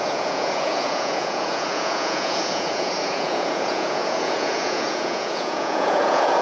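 Jet engines of an Airbus A320-214, its CFM56-5B turbofans, running at taxi power: a steady jet noise that grows louder about five and a half seconds in.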